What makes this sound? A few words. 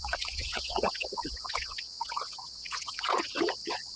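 water lapping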